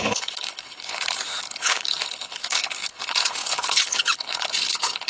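Cordless drill-driver and small hardware making many short clicks and rattles while bolts are driven into a transducer bracket under a plastic kayak hull, with brief rising whirs of the drill about three and a half seconds in.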